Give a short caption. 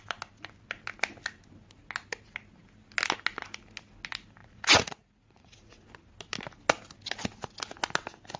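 Kinder Joy egg plastic wrapping being torn and crinkled by hand, with irregular crackling and small plastic clicks as the eggs are unwrapped and opened.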